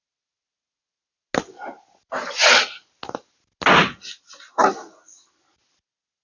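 GMC 2500 HD pickup truck bed being shoved sideways by hand on the frame to line up its bolt holes. A sharp click about one and a half seconds in, then several short knocks and scrapes, the loudest about halfway through.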